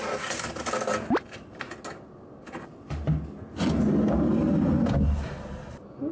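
Retractable tape measure being pulled out and handled against the wooden sides of a kitchen drawer: clicks and knocks with a quick rising zip, then a louder rumbling slide lasting about a second around four seconds in.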